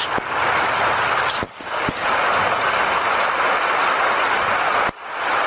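Steady rushing hiss of flowing river water, dipping briefly twice.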